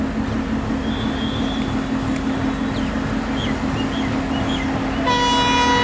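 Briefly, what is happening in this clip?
Diesel locomotive horn of an approaching express train.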